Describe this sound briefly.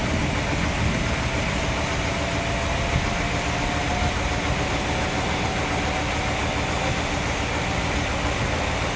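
Power convertible-top mechanism of a 1960 Ford Thunderbird running, with a faint wavering motor whine, as the rear deck lid rises and the top begins to fold. Under it is the steady hum of the car's 430 cubic-inch V8 idling.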